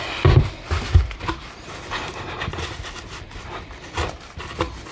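Large rocket body tube being handled on a workbench: a sharp knock about half a second in and a softer one just after, then faint rubbing and scraping as fingers spread wood glue around the inside of its bottom edge, with a few small clicks near the end.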